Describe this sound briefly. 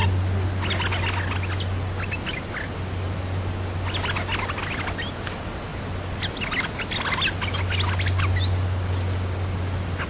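Stripe-throated bulbuls calling in repeated bursts of quick chattering notes, over a steady high insect drone.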